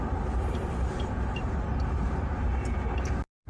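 Thin stream of hot water from a gooseneck kettle pouring onto coffee grounds in a paper filter dripper, over a steady low outdoor rumble. The sound cuts out briefly near the end.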